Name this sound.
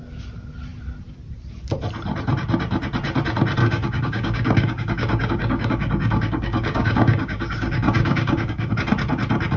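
scratch-off card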